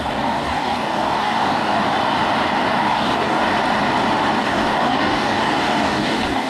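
Mercedes-Benz E-Class prototype driving slowly past: a steady hum of engine and tyres that swells as it approaches and fades as it moves away, with a light click about four seconds in.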